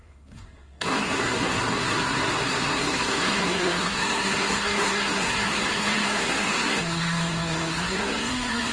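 Countertop blender switched on about a second in, blending a smoothie with a loud, steady motor whir. Its pitch climbs as it runs, dips briefly about seven seconds in, rises again, and then cuts off abruptly.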